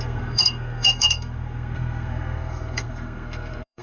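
A few light glass clinks on a glass beaker, each with a short high ring, over a steady low hum.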